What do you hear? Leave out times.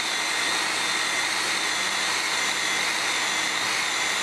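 Weldy EX2 handheld plastic extrusion welder running with a steady high-pitched whine.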